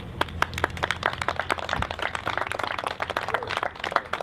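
A small group of people applauding, the separate hand claps clearly distinct.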